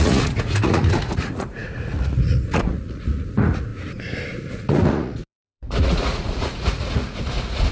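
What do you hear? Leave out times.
Interior door knob turning and the door opening, with clicks and knocks of handling.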